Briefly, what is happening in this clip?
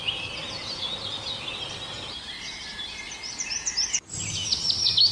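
Many small birds chirping and twittering in a continuous background birdsong track, with short overlapping calls.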